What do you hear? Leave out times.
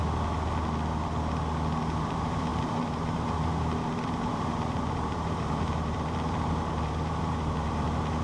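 Cessna 152's four-cylinder Lycoming O-235 engine and propeller running steadily under power in flight, heard from inside the cockpit as a constant low hum.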